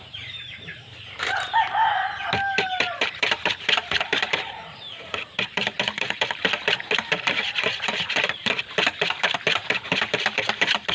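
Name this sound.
whisk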